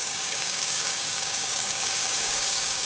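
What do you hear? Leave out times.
Thin slices of meat sizzling in a frying pan over a portable gas burner, a steady hiss.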